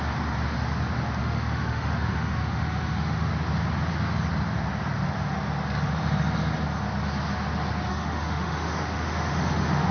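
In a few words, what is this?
vehicle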